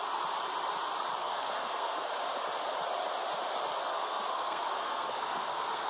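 Womb sound for soothing babies: a steady, unbroken whooshing noise.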